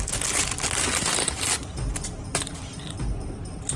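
Plastic packaging bag crinkling for about two seconds as an acrylic keychain is worked out of it, then a few light clicks.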